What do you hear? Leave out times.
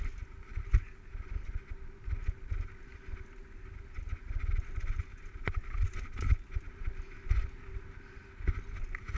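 Mountain bike riding fast over a rough dirt trail, heard from a camera mounted on the bike or rider: a constant low rumble full of knocks and rattles from bumps and roots, over a steady whirr.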